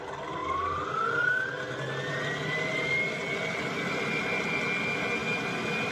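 Electric stand mixer speeding up to its highest setting. Its motor whine rises over about three seconds and then holds steady while the wire whisk beats eggs and sugar.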